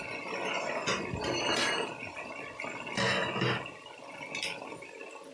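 Chicken deep-frying in hot oil in a steel pot, a steady sizzle of bubbling oil. A slotted spoon knocks against the pot several times, with the two loudest knocks a little over two and a half seconds in.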